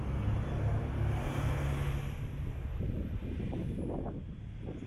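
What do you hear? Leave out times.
Road traffic.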